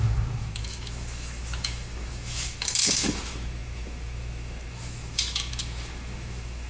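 Socket wrench on a long extension tightening a bolt at the exhaust pipe's mounting: scattered metallic clicks, the loudest a brief clatter about three seconds in, over a low steady hum.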